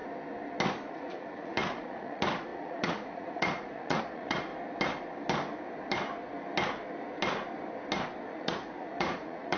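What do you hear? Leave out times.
Hammer forging red-hot railroad-spike steel on an anvil.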